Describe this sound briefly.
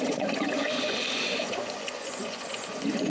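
A scuba diver breathing through a regulator, heard underwater.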